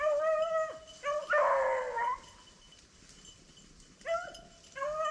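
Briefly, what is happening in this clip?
Hunting beagles baying on a rabbit's scent trail.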